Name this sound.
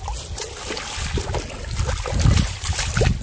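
water splashing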